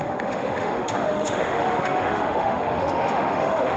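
Crowd hubbub in a large gymnasium, with a few short sharp knocks in the first half.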